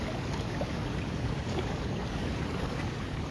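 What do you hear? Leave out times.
Steady rush of high, fast-flowing river water.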